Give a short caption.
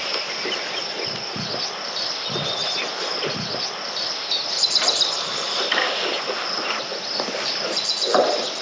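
Outdoor rural ambience.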